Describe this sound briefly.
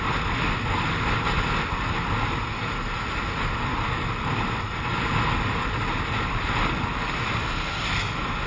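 Motorcycle on the move, heard from the bike: wind rushing over the microphone with the engine and road noise beneath.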